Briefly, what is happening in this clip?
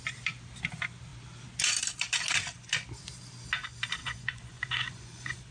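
Small metal parts clicking and clinking as the mower's blade clutch, its bracket and a bolt are handled.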